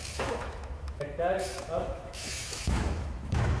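A single heavy thump about three and a half seconds in, as the football is struck during a bike-and-ball shot attempt, amid faint voices and brief scuffing noises from the bike on artificial turf.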